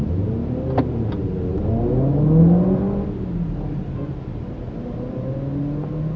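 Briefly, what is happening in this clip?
Ford Focus ST Estate engine heard from inside the cabin, its pitch rising and falling as it revs and pulls away in low gear.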